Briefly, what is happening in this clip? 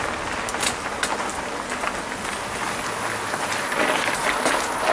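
Mountain bike ridden fast over a dirt singletrack, heard from a bike-mounted camera: a steady rumble of tyres on dirt and air over the microphone.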